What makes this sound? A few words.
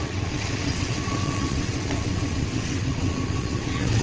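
truck engine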